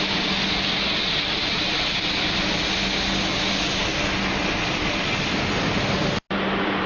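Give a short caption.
Snack pellet production line machinery running steadily: motors, fans and conveyors with a constant low hum.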